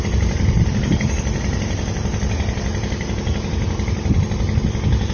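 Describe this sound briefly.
An unseen engine idling at a steady, even speed, giving a constant low hum.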